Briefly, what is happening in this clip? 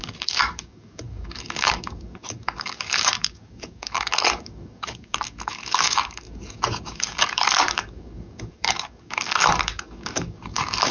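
Hands pressing slime and soft clay out of thin plastic cell trays.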